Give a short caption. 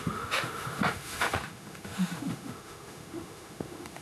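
Kittens pouncing and scrabbling on tatami mats while playing with a wand toy: irregular light taps, pats and thumps.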